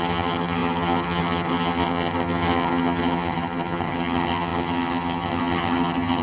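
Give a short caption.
Kubota V2403 turbo four-cylinder diesel of a converted riding tiller, running steadily under load as it drives its cage wheels through flooded paddy mud.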